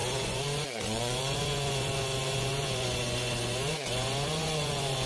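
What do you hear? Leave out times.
Husqvarna 3120 XP chainsaw, a big two-stroke, running at full throttle as it cuts through a thick rain tree log, the engine note wavering as the chain bites.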